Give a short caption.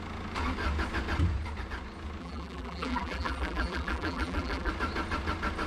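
Subaru Impreza's flat-four engine cranking on the starter with a regular beat.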